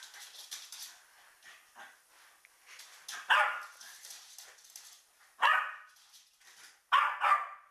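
West Highland white terrier barking four times: single barks about three and five seconds in, then a quick pair near the end. Light scattered clicks and scuffles come before the barks.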